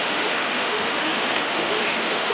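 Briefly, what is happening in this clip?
Steady rush of running, splashing water, even and unbroken throughout.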